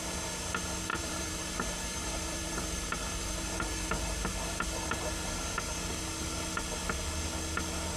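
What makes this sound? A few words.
clicks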